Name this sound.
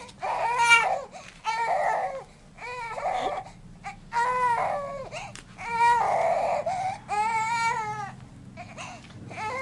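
baby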